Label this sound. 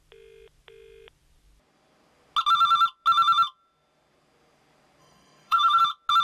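telephone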